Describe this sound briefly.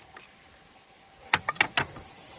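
Cooking clatter from a pan stir-fry: a spatula tapping and scraping in a frying pan, and a plastic seasoning container handled with crinkling. There are sharp clicks in clusters.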